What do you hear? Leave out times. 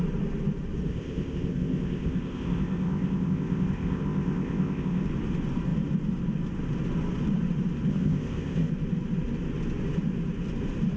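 Steady road and wind rumble heard inside the cabin of a Tesla Model 3 Mid Range RWD at track speed, with no engine note, mostly low in pitch, with a faint steady whine above it.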